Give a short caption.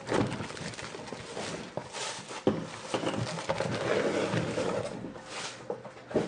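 Cardboard trading-card box being torn open by hand: tape peeled off and cardboard ripping and rustling in irregular bursts.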